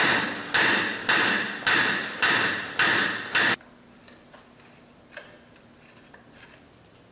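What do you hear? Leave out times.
Foot-pumped hydraulic motorcycle lift table raising a dirt bike.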